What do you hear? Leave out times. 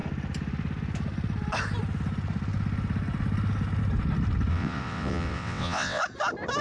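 A go-kart being driven, heard from a camera mounted on the kart.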